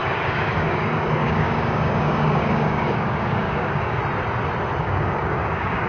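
Steady rumble and hiss of background road traffic. A low engine hum from one passing vehicle rises about a second in and fades about three and a half seconds in.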